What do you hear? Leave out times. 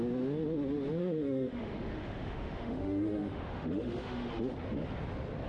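Enduro motorcycle engine heard from the rider's own bike while riding off-road. It runs at lower revs with many knocks and clatters over rough ground early on.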